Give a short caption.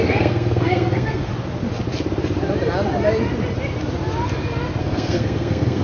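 Indistinct voices over a steady low engine hum.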